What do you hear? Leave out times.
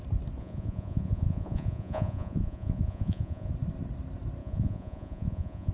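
Low, irregular rumbling over a steady low hum, typical of air buffeting or handling noise on the microphone, with a couple of faint clicks.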